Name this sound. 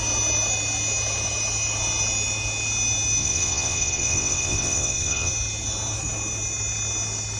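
RC car motor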